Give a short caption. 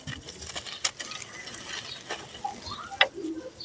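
Dry red sand-cement chunks crushed and crumbled by hand: irregular crisp crunches and crackles with grit pattering down, the crunching continuing throughout with sharper cracks now and then.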